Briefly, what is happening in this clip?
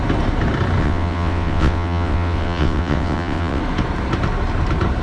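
Steady low rumble of a fishing boat's engine running, with a few light clicks over it.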